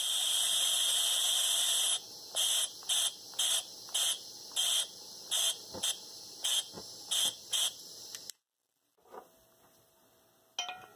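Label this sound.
propane torch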